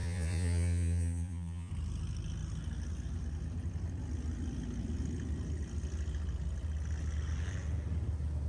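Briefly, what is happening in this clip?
Car engines running at low speed with a deep exhaust note as cars roll past.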